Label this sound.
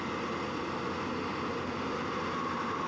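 machinery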